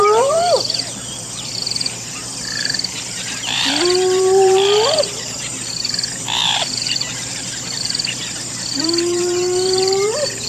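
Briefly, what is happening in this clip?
Spotted hyena whooping.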